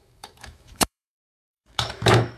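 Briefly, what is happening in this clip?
Clicks and knocks of carpentry tools on a wooden stair.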